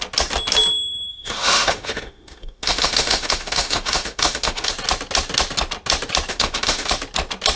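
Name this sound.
typewriter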